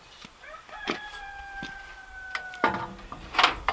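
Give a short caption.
A rooster crowing.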